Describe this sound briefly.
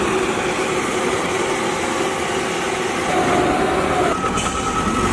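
Small backhoe loader's engine running steadily with a thin high whine.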